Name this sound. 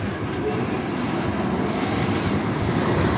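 freight train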